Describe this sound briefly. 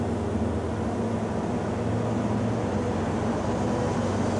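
CapeFLYER passenger train coaches rolling along a station platform.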